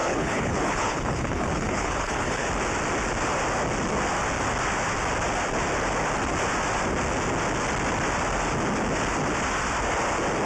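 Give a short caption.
Loud, steady rush of wind on a helmet-mounted camera microphone while riding a Husqvarna SMS 630 supermoto at road speed, with the bike's engine and road noise blended in. The badly set microphone is overdriven, so it all comes out as a flat, distorted roar.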